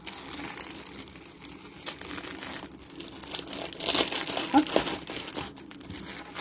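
Clear plastic packaging bag crinkling and rustling as a rolled diamond-painting canvas kit is handled, in irregular bursts that are loudest about halfway through and again near the end.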